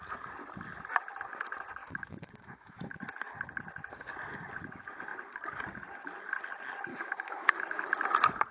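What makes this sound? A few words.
underwater ambience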